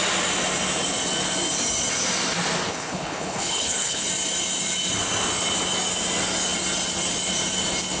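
A 30 kg commercial gas drum coffee roaster running: the steady hiss of its gas burner over the constant hum of its drum and fan motors, dipping briefly about two and a half seconds in.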